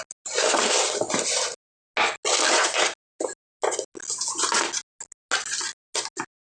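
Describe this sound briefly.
Paper rustling as the pages of a handmade junk journal are turned and a folded paper flap is opened out by hand, in a string of short bursts with brief gaps between them.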